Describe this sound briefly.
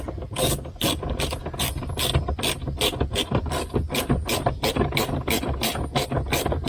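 Ratcheting hand screwdriver driving a screw.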